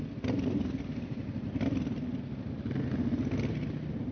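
Honda Transalp XL700V's V-twin engine, fitted with a decat header pipe, running steadily while riding slowly through town, with a few short clicks over it.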